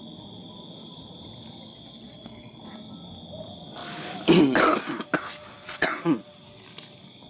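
A man coughing hard several times in a row, starting about four and a half seconds in and lasting about two seconds. Before it, the steady, high chirring of night insects is heard.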